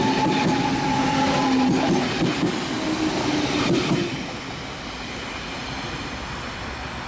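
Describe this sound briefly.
DB ICE T (class 411) electric multiple unit passing close by.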